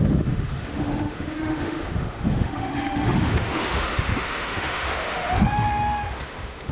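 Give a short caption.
Strong wind gusting hard across the microphone, a rumbling buffet that swells and eases with each gust.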